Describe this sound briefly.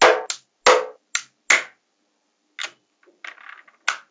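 Small magnetic balls clicking sharply as they snap together one at a time.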